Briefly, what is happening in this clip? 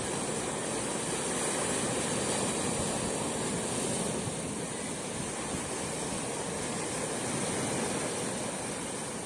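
Sea surf washing in over a flat rocky shore: a steady rushing wash of small waves, with a steady high hiss.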